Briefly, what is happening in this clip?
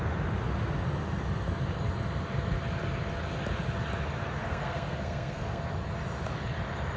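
Boeing 767-300ER's General Electric CF6 turbofan running during engine start: a steady low noise with a faint steady whine.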